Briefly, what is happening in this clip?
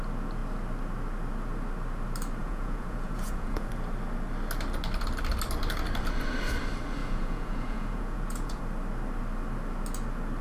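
Computer keyboard typing.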